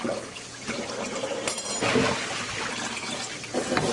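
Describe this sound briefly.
Kitchen faucet running into a sink of soapy dishwater while a stainless steel pot is washed by hand, with knocks and clanks of the pot against the sink.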